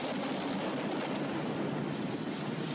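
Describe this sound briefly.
Building implosion demolitions.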